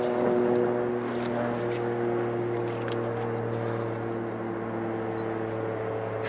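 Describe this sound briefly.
Diesel freight locomotives running, a steady low engine drone with several humming tones above it that come and go, and a few faint clanks.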